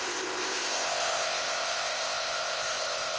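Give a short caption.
Bosch GSA 1300 PCE reciprocating saw running at full speed, its blade sawing down into a wooden table top with a steady high whine.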